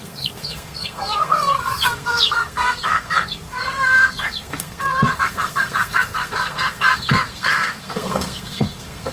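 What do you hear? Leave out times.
Chickens clucking and calling.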